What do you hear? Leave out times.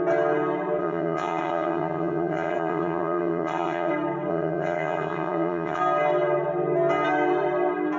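Three bronze church bells cast by Perrin-Martin in 1860, swinging and ringing together in full peal, heard close up inside the belfry. Their strokes come in a steady, overlapping stream over a continuous low hum.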